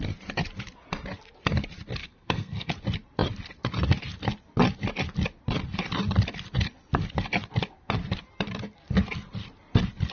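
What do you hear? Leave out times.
Stone pestle grinding chilli and spice paste in a stone mortar (Indonesian cobek and ulekan).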